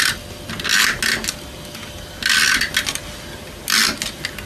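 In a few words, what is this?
tape runner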